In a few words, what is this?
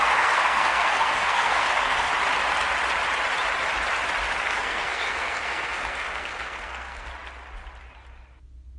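applause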